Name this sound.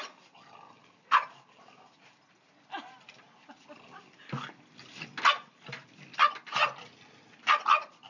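dog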